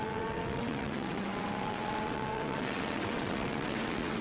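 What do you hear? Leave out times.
2003 Kawasaki Ninja 636's inline-four engine heard from on board at track speed. It rises in pitch under acceleration, climbs in short steps through several upshifts, and falls away as the bike slows for corners, with wind rush over the microphone.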